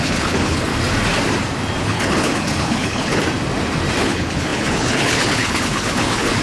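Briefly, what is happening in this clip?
Double-stack intermodal freight train's container well cars rolling past: a steady rumble with frequent irregular clicks and knocks from the wheels on the rails.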